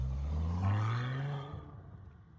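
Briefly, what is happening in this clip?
Two Ferrari sports car engines. The first runs at a steady low note.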